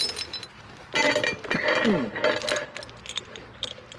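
Short steel chain clinking and jangling as it is handled, with a louder metal clank about a second in and lighter clinks after.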